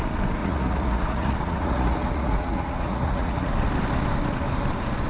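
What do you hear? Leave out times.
Wind rushing over a handlebar-mounted action camera on a KTM 390 Adventure cruising at about 70 km/h, with the single-cylinder engine humming steadily underneath.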